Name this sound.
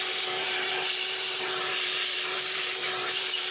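vacuum cleaner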